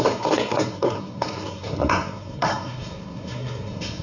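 A utensil scraping and clinking against a stainless steel mixing bowl while batter is stirred: a run of short knocks and scrapes over the first two and a half seconds or so, after which it goes quieter.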